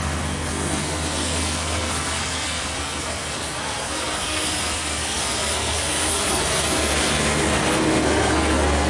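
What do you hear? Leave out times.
Large diesel bus engines running as buses pass, over steady traffic and tyre noise from a wet road; it grows louder in stretches as vehicles come by.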